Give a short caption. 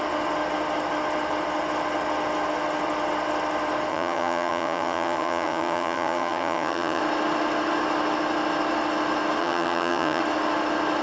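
Cincinnati 2ML horizontal milling machine running under power feed, its arbor-mounted cutter cutting a keyway into a large steel shaft with oil coolant poured on the cut. The machine's steady hum and the cutting noise grow louder in a few steps through the pass.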